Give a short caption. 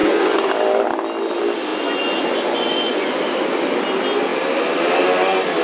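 A stream of motorcycles riding past one after another in city traffic.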